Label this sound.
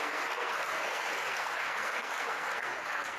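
applause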